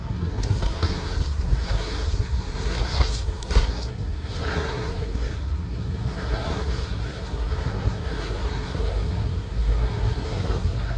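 Dirt jump bike being ridden on an indoor pump track, heard through an action camera: a steady low rumble of tyres and air rushing over the microphone, with a few sharp clacks from the bike, the loudest about three and a half seconds in.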